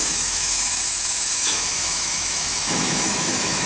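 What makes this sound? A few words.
vacuum mixer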